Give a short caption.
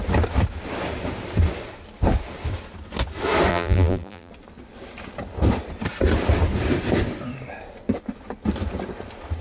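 Someone moving about inside a small log-and-earth dugout: footsteps, knocks, and the rustle of cloth and gear being handled.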